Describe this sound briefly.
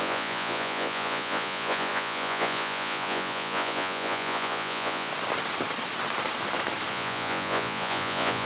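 Steady rain falling.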